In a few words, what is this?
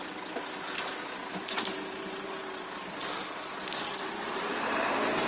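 tractor engine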